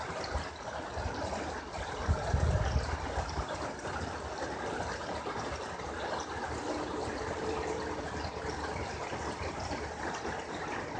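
The French Broad River running over shallow rocky riffles: a steady rush of water. A brief low rumble on the microphone about two seconds in.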